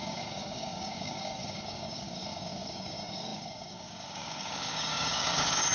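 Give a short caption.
Small petrol engine of a wheeled road-marking paint sprayer running steadily, with a strong hiss.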